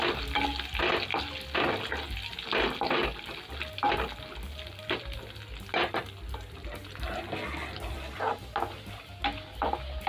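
A flat spatula scraping and knocking against a metal kadai in irregular strokes as cashews, coconut pieces and raisins are stirred while they fry in ghee, with a steady sizzle underneath.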